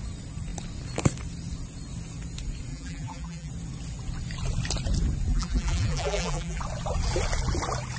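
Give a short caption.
Water sloshing around the legs of a person wading in a shallow pond.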